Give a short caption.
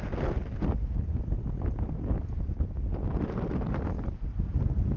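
Heavy wind buffeting the camera microphone, a loud low rumble that surges and eases in gusts.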